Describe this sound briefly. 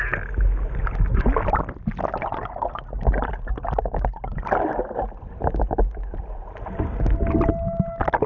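Muffled rushing and gurgling of seawater around a submerged camera, a constant low rumble with irregular surges and crackles as it moves through the water.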